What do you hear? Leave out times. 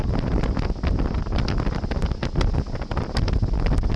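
Heavy wind buffeting the microphone on a banana boat towed at speed across the sea, a loud, continuous low rumble with frequent crackles, over the rush of water from the wake.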